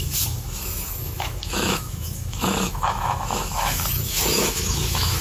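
A tortoiseshell cat making a few short, soft grumbling sounds over a low purr while it stretches and rolls.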